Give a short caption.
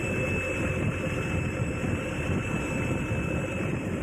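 Fishing trawler's inboard diesel engine running steadily under way, a continuous loud drone, mixed with wind and sea noise.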